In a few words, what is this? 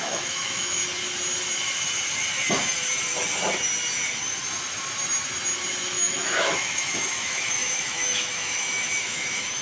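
power tool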